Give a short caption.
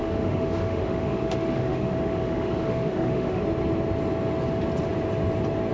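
Cabin sound of a Bombardier CRJ-200 taxiing on its rear-mounted GE CF34 turbofans at idle: a steady jet whine over a rumble.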